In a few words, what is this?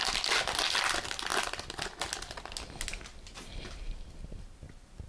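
card pack wrapper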